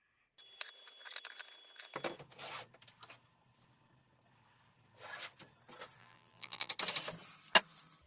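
Wooden hand plane being pushed along a hardwood board edge, each stroke a short scraping rasp as a shaving comes off, mixed with light handling clicks. A single sharp knock near the end is the loudest sound.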